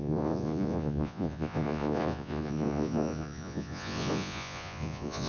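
HPI Blitz radio-controlled short-course truck with a Mamba 7700 brushless motor system running fast across a grass field, with a steady low rumble throughout. A brief thin whine comes about two and a half seconds in, and a loud rushing hiss follows in the second half.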